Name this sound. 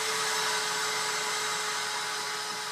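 motor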